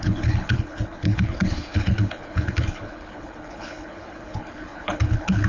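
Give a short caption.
Computer keyboard typing in bursts of rapid keystrokes.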